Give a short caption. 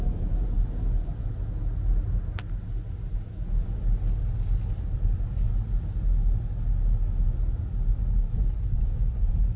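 Inside a moving car on a wet road: steady low engine and road rumble.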